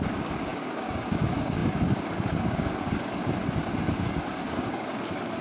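A continuous low, uneven rumbling noise, with a few faint clicks of a steel spoon against a plate.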